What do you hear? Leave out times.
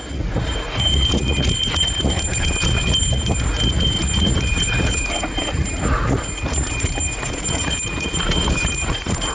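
Mountain bike rolling fast down dry, rocky dirt singletrack: tyres on dirt and stones and the bike rattling over bumps, a loud, continuous rumble full of small knocks, with heavy wind rumble on the camera microphone.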